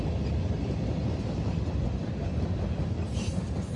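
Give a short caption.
Freight cars of a CSX manifest train, flatcars and tank cars, rolling steadily past with a constant rumble of wheels on rail.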